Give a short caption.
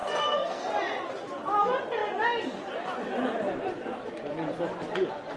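Many voices chattering at once, overlapping, with no single voice standing out.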